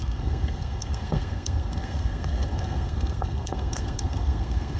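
Wood campfire crackling, with scattered sharp pops over a low steady rumble.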